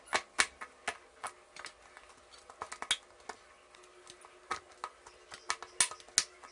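A metal fork stabbing into raw chicken pieces, its tines clicking irregularly against a stainless steel plate.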